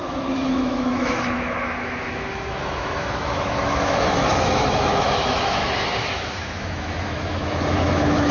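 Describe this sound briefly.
Heavy trucks passing on a highway.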